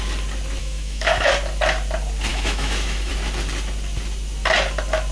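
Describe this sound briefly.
Plastic bag crinkling and cashew nuts rattling and clicking as they are dropped by the handful into a jar, in scattered short bursts with a few sharper clicks.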